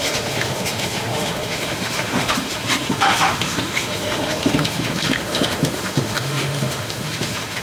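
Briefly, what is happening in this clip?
Several young Virginia opossums chewing kibble and soft food: an irregular run of small wet crunches and clicks.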